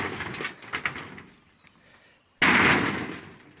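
Two stones set down one after the other on a corrugated iron roofing sheet: each a sudden metallic clatter whose rattle fades over a second or so. The first comes right at the start, the second about two and a half seconds in.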